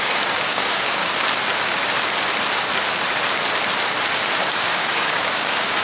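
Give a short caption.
Steady rain falling on a wet tiled porch floor, drops splashing on the tiles.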